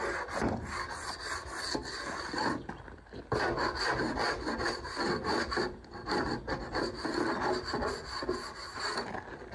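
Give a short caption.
Long-handled scraper rasping over the steel hull plating of a narrowboat in quick, repeated strokes, taking old bitumen blacking off down to bare steel.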